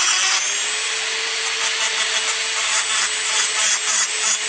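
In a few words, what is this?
rotary tool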